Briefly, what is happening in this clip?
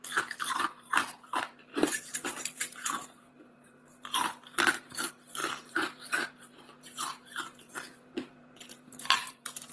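Teeth biting into and chewing a block of hard clear ice: irregular sharp cracks as pieces snap off, with runs of dense crunching as the fragments are chewed.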